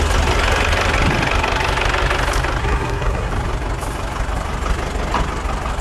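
Farm tractor engine idling steadily, heard as a deep low hum that eases slightly about a second in, while the tractor waits to pull off with the baler.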